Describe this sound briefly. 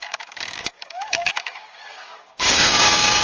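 Jigsaw mounted under a homemade dust- and noise-enclosing table, running in three bursts as wood is fed into the blade.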